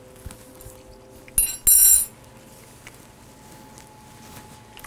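A metal fork clinks twice against a hard surface as it is put down, the second strike louder and ringing briefly.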